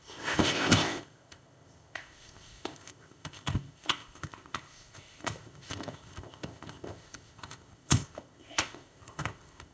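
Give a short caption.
Plastic opening tool prying the keyboard deck off an HP laptop: irregular sharp clicks and snaps of the plastic case and its clips as they give.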